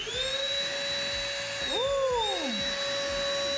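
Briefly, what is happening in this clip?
Ingco cordless lithium-ion handheld vacuum cleaner switched on.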